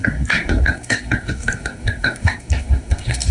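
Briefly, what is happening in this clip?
Water poured from a glass bottle into houseplant potting soil, glugging and trickling in quick ticks. It comes in two spells.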